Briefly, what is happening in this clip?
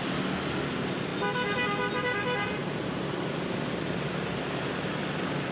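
Dense city street traffic heard from a moving motorbike: a steady din of engines and road noise.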